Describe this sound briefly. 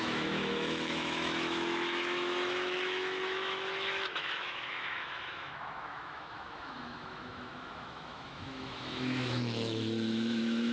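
Two performance cars accelerating hard past one after the other, each engine note rising as it pulls.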